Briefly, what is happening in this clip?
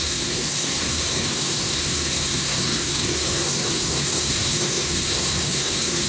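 Hydraulic power unit of a ship's pilot door running: a steady motor and pump hum with a constant hiss.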